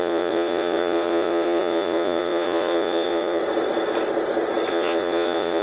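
Steady hum of a 1/14 MT Model Komatsu WA480 RC hydraulic wheel loader at work: its sound module's simulated diesel engine running together with the hydraulic pump, which is turned up for higher pressure while the fork arm is tilted and lifted.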